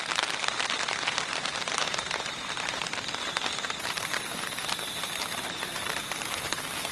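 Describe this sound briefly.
Steady rain falling, a dense even hiss of countless fine drop ticks.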